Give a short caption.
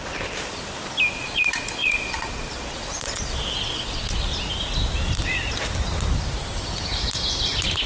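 Woodland songbirds singing short phrases and descending trills, over sharp, scattered clicks of wood crackling in a small burning twig stove.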